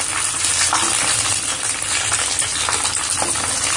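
Breadcrumb-coated chicken leg pieces deep-frying in hot oil, a steady bubbling sizzle full of small pops and crackles, while a slotted metal spatula turns them over in the oil.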